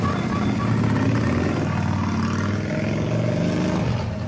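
Cruiser motorcycles riding past one after another, their engines running and changing note as each bike goes by.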